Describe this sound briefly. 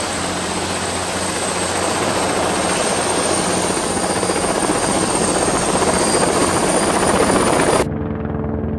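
A two-blade helicopter flying low overhead: dense rotor noise with a high thin whine, growing louder.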